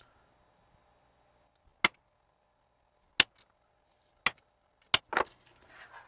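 Center punch snapping down onto a sheet-metal blank to make witness marks at its corners. It gives several sharp metallic clicks a second or so apart, the last ones closer together.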